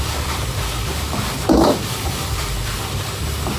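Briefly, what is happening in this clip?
Fried rice sizzling in a metal wok as a ladle stirs it.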